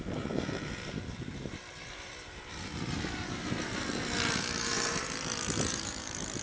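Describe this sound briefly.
Model airplane's motor and propeller passing overhead.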